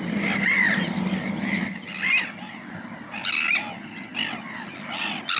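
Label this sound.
birds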